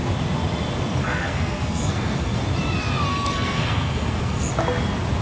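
Outdoor ambience with a low steady hum; a crow caws faintly about one and a half seconds in and again about four and a half seconds in.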